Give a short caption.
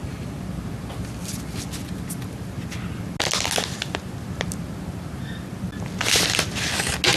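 Wrappers of Japanese monaka sweets rustling in three short bursts.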